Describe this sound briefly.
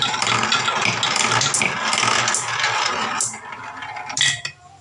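Marbles rolling and rattling around a wooden spiral marble-run track, clicking against its wooden walls.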